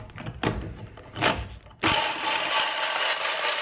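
Power drill cutting into a thick stainless-welded exhaust manifold. In the first two seconds there are scattered knocks and one sharp hit; from about two seconds in comes a steady harsh grinding. This is the cutter's teeth chewing up on the thick stainless instead of cutting through.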